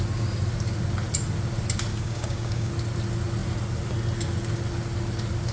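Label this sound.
frying, ladle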